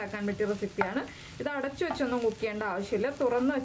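Wooden spatula stirring and scraping crumbled puttu, egg and chicken in a nonstick frying pan, with light sizzling and a sharp tap about a second in. A woman's voice runs over it.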